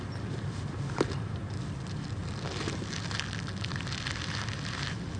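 Steady low rumble of distant city traffic, with a sharp click about a second in and a soft crackly hiss for a couple of seconds in the middle.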